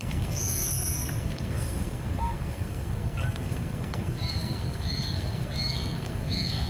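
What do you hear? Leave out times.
Outdoor ambience with a steady low rumble.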